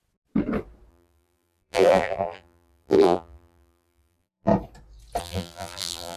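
A few short knocks and clatters as plastic containers are handled at a kitchen sink, then a kitchen tap running into the sink from about four and a half seconds in.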